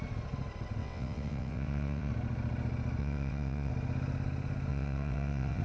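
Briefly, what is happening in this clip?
Royal Enfield Super Meteor 650's 648cc parallel-twin engine under way.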